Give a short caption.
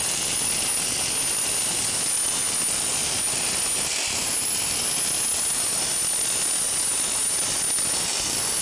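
Soda blasting nozzle hissing steadily as compressed air drives baking-soda media against an aluminum boat hull, stripping the paint. A high whistle rides on top of the hiss and wavers briefly a few times.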